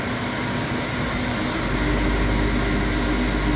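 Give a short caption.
Seydelmann K120 bowl cutter running, its electric drive motor and knife shaft making a steady machine hum and whine.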